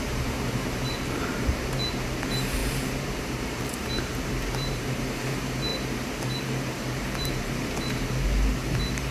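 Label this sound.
copier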